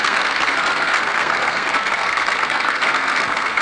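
A large crowd applauding, a steady, even clatter of many hands.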